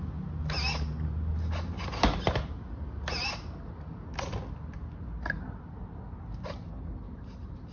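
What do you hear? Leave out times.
Redcat Monte Carlo RC lowrider working its hydraulics-style suspension: short servo whirs as the body lifts and drops, with irregular sharp clacks and knocks as the wheels and chassis hit the hardwood floor.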